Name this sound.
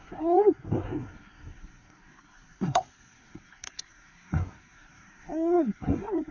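human voice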